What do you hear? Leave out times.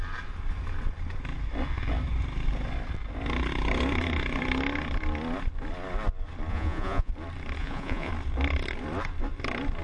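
Off-road dirt bike engine revving up and down over and over as the rider works through the gears on a rough trail, with heavy wind rumble on the onboard microphone.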